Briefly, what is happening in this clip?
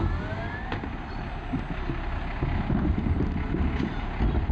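Peterbilt 320 rear-load garbage truck with a Heil 5000 body running.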